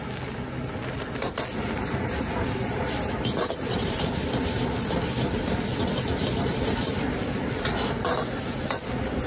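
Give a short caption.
Stir-frying in a wok over a strong gas burner: a steady hiss of flame and sizzling food, with a metal ladle clanking and scraping against the wok at irregular moments as the food is tossed.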